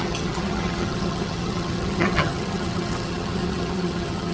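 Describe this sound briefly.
An engine running steadily, with a few metallic knocks as a heavy wheel hub hanging in a lifting strap is worked off the axle.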